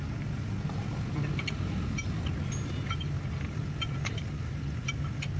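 An engine running steadily at idle, a constant low hum, with scattered light clicks and taps of metal parts being handled on a hydraulic cylinder.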